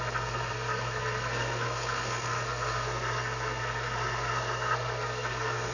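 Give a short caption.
Electric belt sander starting up and running steadily with a motor hum, its belt sanding a small divot into a puppet-control toggle, with a rougher, hissier sound a few times during the cut.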